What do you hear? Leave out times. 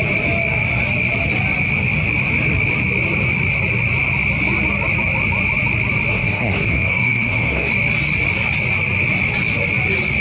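Crickets chirring at night: one steady, unbroken high trill, with a fainter, evenly pulsing chirp higher above it, over a low background rumble.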